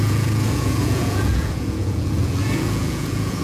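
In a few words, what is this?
vehicle engine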